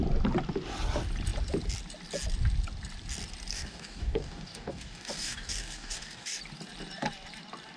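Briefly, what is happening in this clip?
Small-craft sounds on open water: water lapping against the hull of a drifting jet ski, with many irregular small clicks and knocks as an angler handles his rod and reel, and a couple of low thumps.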